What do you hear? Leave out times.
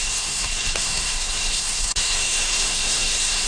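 Cabbage pancake batter frying in melted ghee in a pan, a steady quiet sizzle with a few faint pops as the first side browns.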